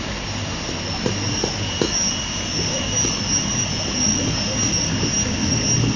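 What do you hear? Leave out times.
Steady forest ambience: a droning insect chorus holding a few high pitches.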